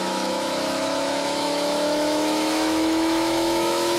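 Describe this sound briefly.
Chevrolet Camaro Z28's LS V8 running on a chassis dyno.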